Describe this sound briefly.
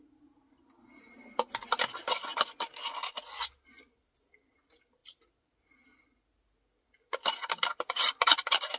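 Close-up mouth sounds of chewing a spoonful of Dairy Queen cookie Blizzard ice cream.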